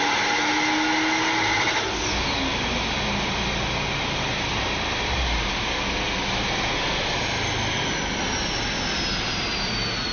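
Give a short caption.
Turbocharged 2JZ-GE straight-six in a Lexus IS300 making a full-throttle pull on a chassis dyno.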